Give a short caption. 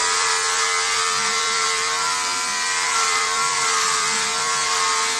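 Electric hair trimmer running with a steady, even buzz as it is worked over the scalp to shave the head.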